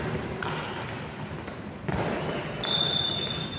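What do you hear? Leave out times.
Athletic shoes thudding and shuffling on a wooden court floor as a badminton player runs footwork drills.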